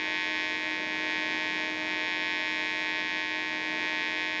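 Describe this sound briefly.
Parweld XTM211Di pulsed DC TIG arc on stainless plate, set to about 140 A peak, 70 A background and 80 Hz pulse: a steady, unchanging buzz with a strong low tone and a bright upper tone.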